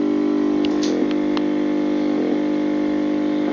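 Steady electrical buzz with many overtones from a CRT television playing a VHS tape, with a few faint clicks about a second in.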